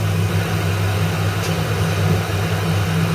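Steady low machine hum with two constant low tones, like a motor or appliance running.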